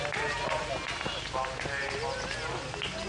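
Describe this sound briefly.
Running footsteps on wet tarmac: a runner's footfalls as he passes close by and moves away, heard as a string of sharp, irregular clicks, with people talking quietly in the background.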